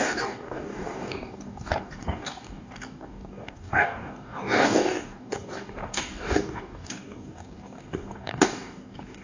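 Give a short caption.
Close-up sounds of a person eating by hand: irregular chewing, lip smacks and wet mouth clicks, with rice and curry squished between the fingers on the plate.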